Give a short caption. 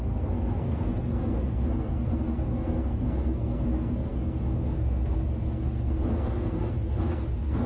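Chevrolet SB2 small-block V8 race engine in a Super Late Model dirt car running loud and steady at idle, started so its ignition timing can be set.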